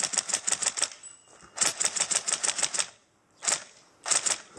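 Airsoft rifle firing in rapid full-auto bursts: a long burst that stops about a second in, a second burst lasting about a second, then a single shot and a quick double shot near the end.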